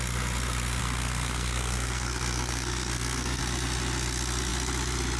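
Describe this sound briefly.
Engine of a rice-field puddling tractor with cage wheels running steadily as it works through a flooded paddy.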